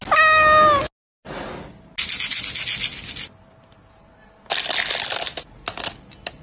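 A cat's single short meow about half a second in, its pitch sliding slightly down. It is followed by stretches of rattling, with small round candies dropping and clattering into a plastic cup in the later part.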